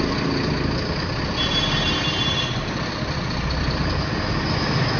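Mercedes-Benz coach's engine running with a steady low rumble. A faint high tone sounds for about a second around two seconds in.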